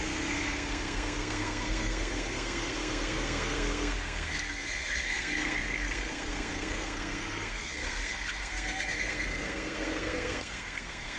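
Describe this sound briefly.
Hire kart's Honda engine heard on board, revving up along the straights and falling back when the throttle is lifted for corners, several times over. Kart tyres squeal on the smooth indoor concrete through the turns.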